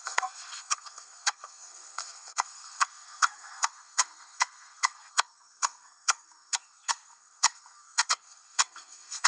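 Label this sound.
hammering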